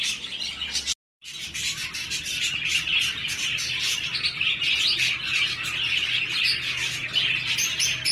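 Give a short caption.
A flock of caged budgerigars chirping and chattering continuously in a dense, high twitter.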